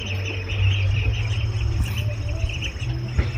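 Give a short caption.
Insects chirping in a dense, high-pitched chatter with a steady high tone, over a continuous low hum.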